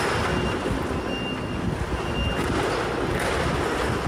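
Telehandler diesel engine running steadily, with a few sharp metallic knocks about a second apart near the middle.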